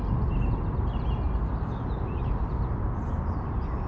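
Small birds chirping and twittering again and again over a steady low rumble.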